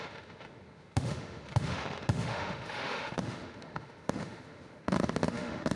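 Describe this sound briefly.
Fireworks display.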